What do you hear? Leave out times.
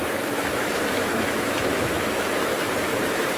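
Steady rushing and splashing of water from a pond surface aerator churning up spray, unbroken and even.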